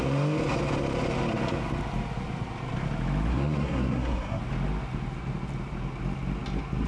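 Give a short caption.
Small Suzuki 4x4's engine revving under load as it climbs out of a deep hole.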